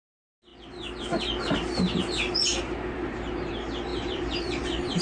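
Chickens clucking and chirping: a quick run of short falling chirps and a few low clucks over a steady low hum, starting about half a second in.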